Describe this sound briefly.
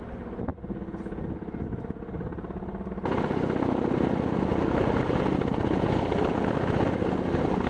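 Military helicopter rotors beating as a Mi-8-type helicopter approaches.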